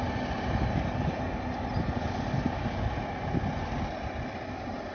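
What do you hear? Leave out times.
T-150K tractor's YaMZ-236 V6 diesel running steadily under load as it pulls a cultivator. Its note fades gradually as the tractor moves away.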